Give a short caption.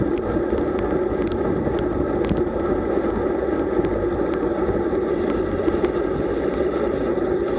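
Steady rumble of riding noise on a camera mounted on a road bike: wind and road vibration with a constant drone, dotted with small clicks and knocks from the bumps.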